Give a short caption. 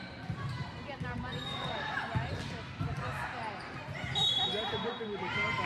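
Volleyball play in a large, echoing gym: ball hits and bounces come through again and again over players' calls and the chatter of people around the courts.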